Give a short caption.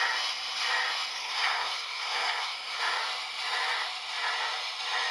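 DCC sound decoder in an HO-scale Rivarossi C&O 2-6-6-6 Allegheny model steam locomotive, playing through the model's small speaker. A steady steam hiss turns into exhaust chuffs that speed up as the engine gets under way.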